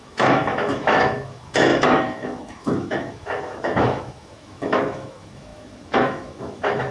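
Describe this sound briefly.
Scattered, irregular knocks and clatter of objects being handled off camera.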